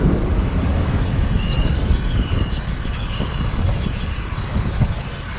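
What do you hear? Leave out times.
A GWR Class 800-series intercity train running past and pulling away along the platform, its wheels and running gear rumbling steadily.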